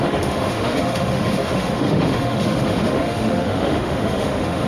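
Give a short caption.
Keihan limited express train running, heard from inside the cab: a steady rumble of wheels on rails.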